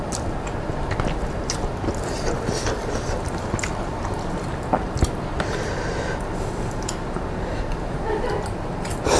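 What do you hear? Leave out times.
A person chewing a mouthful of khanom jeen rice noodles in coconut-milk curry close to the microphone, with many small wet mouth clicks.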